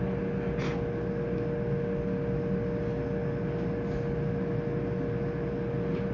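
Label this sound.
machinery hum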